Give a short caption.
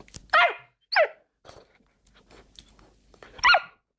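A Dogo Argentino puppy, about ten weeks old, giving short high-pitched yapping barks, seven in all and irregularly spaced.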